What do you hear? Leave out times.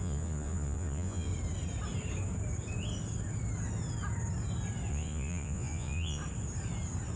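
Outdoor evening ambience.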